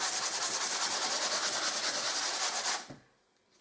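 Sanding block rubbed back and forth over dried joint filler on a papier-mâché-covered cardboard surface, in quick, even strokes. The sanding stops about three seconds in.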